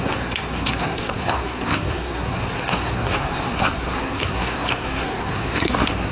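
Close-up eating sounds: chewing and biting, with scattered short crunches and clicks.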